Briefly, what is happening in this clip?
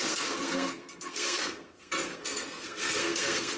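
Bundles of steel rebar being pulled off a truck bed, scraping and clattering against the truck's side rail.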